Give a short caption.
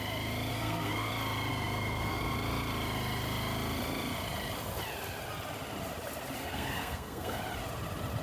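Vehicle engine running while driving along, its pitch rising and falling several times with the throttle, over a steady rush of noise.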